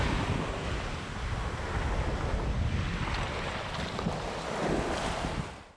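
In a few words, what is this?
waves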